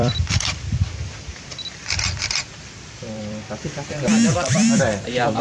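A camera taking photos: a short high beep as it focuses, then a shutter click, then another beep and two quick clicks, amid people's voices.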